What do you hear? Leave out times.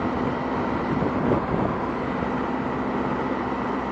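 BMW GS adventure motorcycle cruising at highway speed: a steady engine drone under wind and road noise.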